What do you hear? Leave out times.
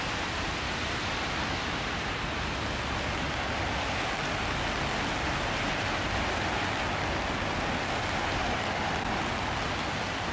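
Steady rain falling, a constant even hiss of rain on surfaces.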